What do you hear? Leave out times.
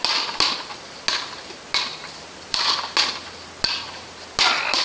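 Wooden paddle rackets hitting a small ball back and forth in a continuous rally.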